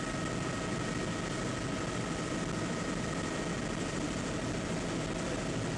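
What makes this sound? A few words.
helicopter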